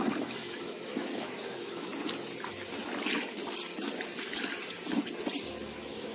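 Wet bedsheet being pushed and squeezed down into a bucket of bleach and water, with irregular sloshing and trickling of the liquid.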